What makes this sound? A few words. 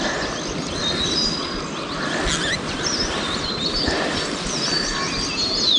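bird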